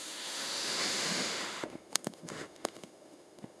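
Handling noise: a rustling hiss of a cloth sleeve brushing close to the microphone, swelling and fading over about two seconds. It is followed by a few light, sharp clicks.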